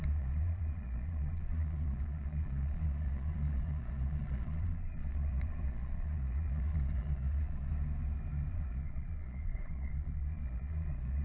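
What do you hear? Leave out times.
Wind rushing over the camera microphone in paraglider flight: a steady low rumble of airflow.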